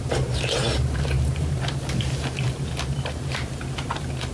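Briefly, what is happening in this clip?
Biting into and chewing a large fresh strawberry dipped in chocolate, close to the microphone: a run of short wet clicks and smacks from the mouth, over a faint steady low hum.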